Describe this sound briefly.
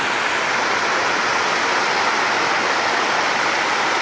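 Shallow river water running over and between exposed stones, a steady even rush; the river is low, its rocks showing above the water.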